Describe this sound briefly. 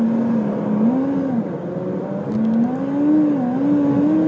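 Car engine and road noise heard from inside the cabin on a winding road.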